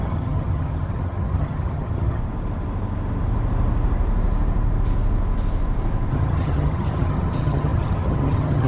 11.25am train to Dublin Heuston sitting on platform and then departing. Noise of local construction work throughout. Tascam DR-05.
6 February 2019, 11:19